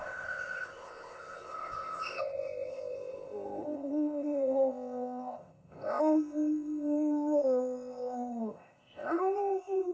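German Shepherd howling: three long howls, each sliding down in pitch, with a short break for breath before the second and third. The howling is set off by wolf howls played from YouTube.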